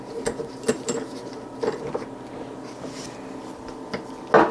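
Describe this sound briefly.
Scattered metal clicks and clinks of wrenches and small metal parts handled while 10 mm nuts are tightened down.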